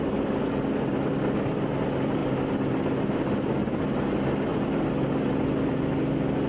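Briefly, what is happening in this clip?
Steady motor hum that holds one pitch throughout, with no change in speed or load.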